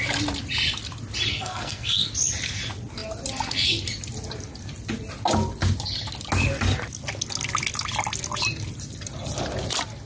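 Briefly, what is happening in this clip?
Raw chicken pieces being washed by hand in a steel bowl of water: irregular splashing, sloshing and dripping, with scattered sharp knocks from the pieces and the metal bowls.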